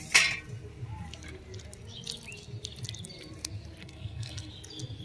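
Small sticky clicks and light knocks as tamarind pickle is handled in a glass bowl, with one short, louder rustle about a third of a second in, over a faint low rumble.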